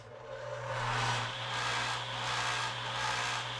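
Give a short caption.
Table saw cutting a wooden board.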